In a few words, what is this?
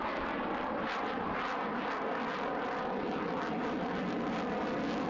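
jet engine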